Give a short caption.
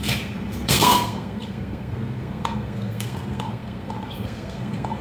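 A large syringe and a plastic printer ink part being worked in a plastic dipper of water to flush out mixed ink: small splashes and plastic clatter with a few sharp knocks.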